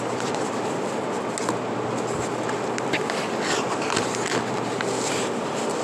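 Scattered light clicks and taps of a phone and a folder being handled close to the microphone, over a steady room hiss; the sharpest click comes about five and a half seconds in.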